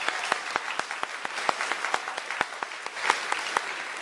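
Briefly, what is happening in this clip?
Audience and band members clapping, starting suddenly and continuing steadily.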